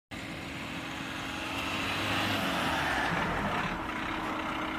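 Renault Duster's 1.5-litre diesel engine running with steady road and wind noise, cutting in abruptly and growing a little louder about two seconds in.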